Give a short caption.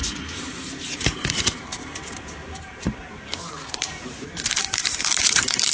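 A few light clicks and taps of trading cards being handled.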